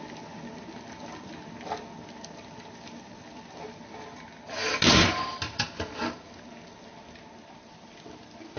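A loud metallic clank about five seconds in, followed by a few lighter knocks: a metal spring clamp and brass tube being set down against a stainless-steel sink. A faint steady hum comes before the clank.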